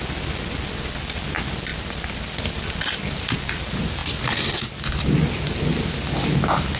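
Handling noise from a small glass cosmetics jar with a plastic cap and a paper leaflet being turned over in the hands: scattered light clicks and short rustles, the loudest about two and a half seconds in and again between three and a half and four and a half seconds in.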